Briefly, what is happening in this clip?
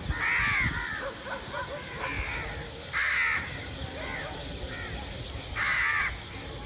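A flock of crows cawing from a tree.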